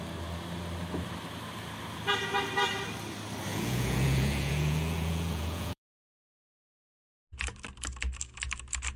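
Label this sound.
car horn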